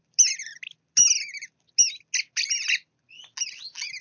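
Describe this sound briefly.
Small parrot chicks chirping and squeaking in rapid high-pitched bursts, the begging calls of chicks wanting to be fed by the blue parrot leaning over them, with two short pauses.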